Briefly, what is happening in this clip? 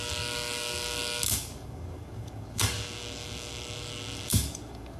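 Energized 220 V AC relay coils giving a steady electrical buzz, a normal sound for this type of relay. The buzz is cut off and restarted by five sharp clicks as the circuit breaker is switched off and on.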